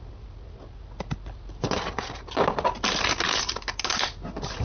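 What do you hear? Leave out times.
Paper and plastic packaging crinkling and tearing as the cardboard doors of a calendar are torn open and items unwrapped.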